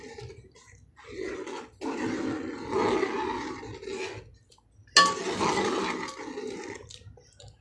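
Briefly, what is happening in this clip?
A steel ladle stirring curry in a metal pot, with several sharp clinks against the pot and stretches of scraping.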